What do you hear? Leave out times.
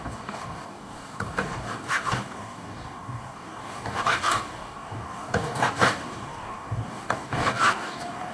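Chef's knife slicing dried mullet roe on a bamboo cutting board: separate cuts, each a short scrape ending in a tap of the blade on the board.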